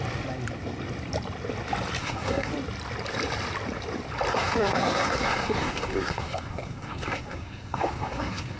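Water splashing and sloshing as children wade and swim in a shallow muddy canal, with a louder rushing splash about four and a half seconds in that fades over a second or so. Faint children's voices now and then.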